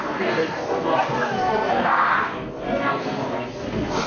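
Indistinct chatter: several people talking at once, with no single voice clear.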